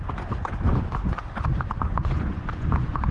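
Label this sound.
horse hooves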